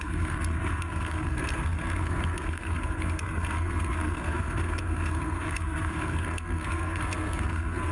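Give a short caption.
Bicycle rolling along a paved road, heard through a seat-post-mounted GoPro: a loud, steady rumble of wind and road vibration with a deep low drone.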